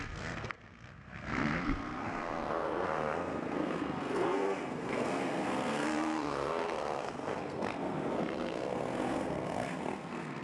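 Off-road motocross motorcycles racing, engines revving hard. The pitch keeps climbing and falling with throttle and gear changes, several bikes overlapping. The sound dips briefly about half a second in and cuts off just before the end.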